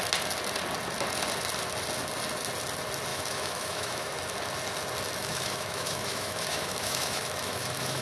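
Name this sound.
welding arc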